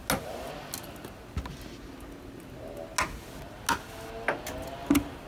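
Icicles along a roof edge snapping off as a hand knocks them: four sharp cracks, one near the start and three in the second half, with a few lighter ticks of breaking ice between.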